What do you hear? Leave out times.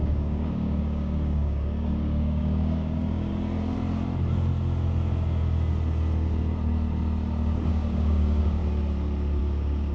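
Aprilia RS 660's parallel-twin engine through its stock exhaust, heard from the rider's seat while riding.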